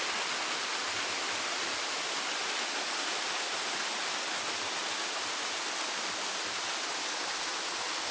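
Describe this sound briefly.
Mountain stream rushing and splashing as it tumbles over rocks in small cascades: a steady, even rush of water.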